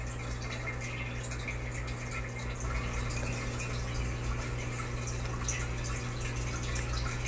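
Aquarium air stone bubbling: a dense patter of small bubbles breaking at the water surface, over a steady low hum.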